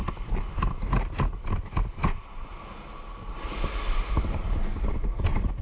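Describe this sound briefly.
Airsoft gunfire: irregular sharp pops and clicks, some close and some farther off, over a steady low rumble of movement and handling noise.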